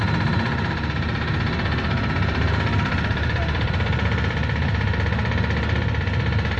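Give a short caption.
Steady machinery din of a running snack-stick production line (extruder, cutter, conveyor and fryer), several steady tones over a dense hum.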